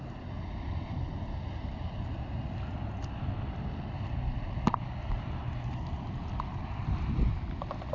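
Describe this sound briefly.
Steady rushing of an MSR Pocket Rocket canister stove burning under a small camp pot as butter melts and sizzles. There are a few light clicks and taps.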